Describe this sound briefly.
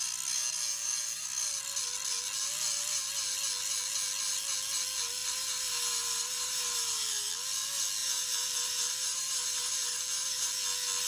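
Angle grinder sharpening the cutting edge of a steel lawn mower blade.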